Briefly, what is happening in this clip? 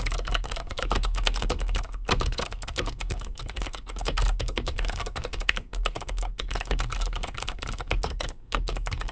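Continuous typing on NMB Hi-Tek Series 725 'Space Invader' mechanical key switches, a deep, bassy clatter of keystrokes, demonstrated in a linear and a clicky version.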